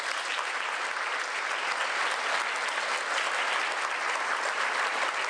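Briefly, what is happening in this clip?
The last chord of a choir handbell ensemble rings and dies away.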